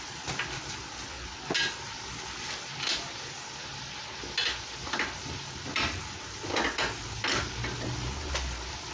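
Scattered sharp metallic clicks and taps, about ten of them at irregular intervals, as metal tools and parts are handled at a car's front wheel hub and strut during a shock absorber change.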